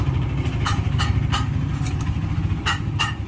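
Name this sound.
engine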